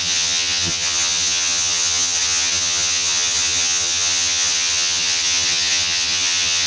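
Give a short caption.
Steady, loud, high hiss of wind rushing over a motorcycle-mounted camera at road speed, with no engine note showing through.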